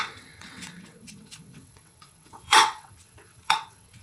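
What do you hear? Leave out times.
Shaving brush whisking soap lather in a lathering bowl.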